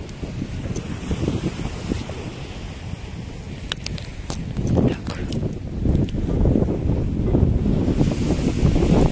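Wind buffeting the microphone in gusts, a low rumble that grows louder in the second half, with a few light clicks along the way.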